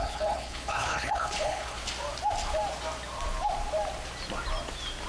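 A dove cooing: a low two-part call, repeated about once a second.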